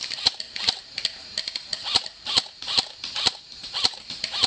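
AK-style airsoft electric rifle firing single shots, a sharp crack about two to three times a second at uneven spacing.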